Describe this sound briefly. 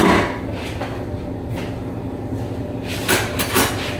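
Kitchen cupboard being opened and shut while a bowl is taken out.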